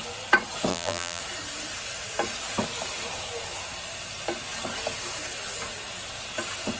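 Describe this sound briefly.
Chunks of raw mutton sizzling in hot oil and onions in a metal pressure-cooker pot, stirred with a wooden spoon.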